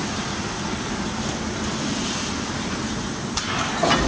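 GI coil cut-to-length line running: steady mechanical noise with a low hum from the feed rollers and drives, and a sharp click near the end.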